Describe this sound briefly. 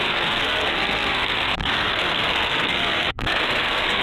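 Loud, steady static hiss that fills the whole sound track and covers everything else.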